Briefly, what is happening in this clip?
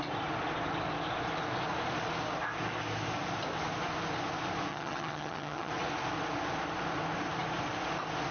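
Steady roar of a commercial kitchen's gas wok burners and range exhaust, with a constant hum.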